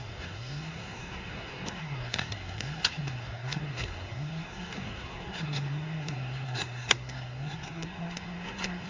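A knife blade shaving and scraping thin curls from split wet wood onto a board: soft scraping strokes broken by sharp ticks and clicks, the loudest about two and a half and six and a half seconds in. Under it runs a low drone that wavers up and down in pitch.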